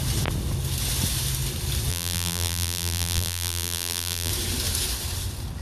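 Dry-leaved cut tree branches rustling and crackling as they are handled and pushed about, with one sharp click about half a second in.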